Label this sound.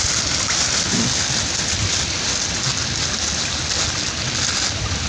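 water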